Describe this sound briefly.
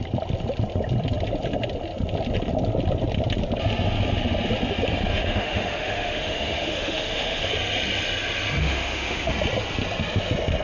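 Underwater sound picked up by a camera moving over a rocky reef: dense crackling clicks over a low rumble.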